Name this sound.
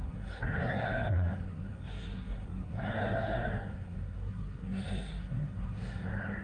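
breathing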